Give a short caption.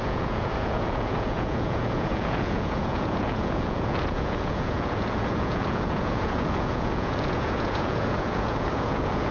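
Steady wind rush on the microphone over the low drone of a road vehicle travelling at speed, unchanging throughout.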